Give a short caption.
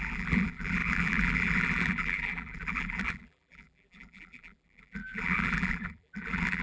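Traxxas Slash 2WD RC truck heard from a camera mounted on its body, its electric motor and drivetrain running steadily as it drives over gravel and dirt.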